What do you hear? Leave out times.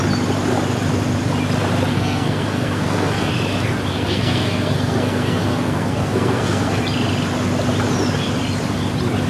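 Small waves lapping on a sandy lake shore.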